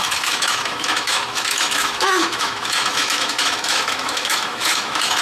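Let's Go Fishing toy's battery-powered rotating fish pond running: its plastic gear drive makes a fast, uneven clicking and clattering over a faint steady motor hum.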